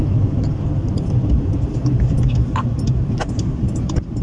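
Road noise inside a moving car's cabin: a steady low rumble of engine and tyres, with scattered light clicks and ticks.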